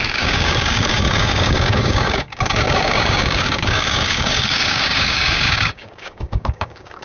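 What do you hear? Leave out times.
Bowl gouge cutting into a large blue pine bowl blank spinning on a wood lathe: a steady, loud scraping cut noise over the lathe's rumble.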